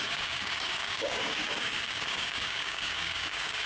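Cabbage and mixed vegetables sizzling steadily in hot olive oil in a frying pan, a stir-fry under way.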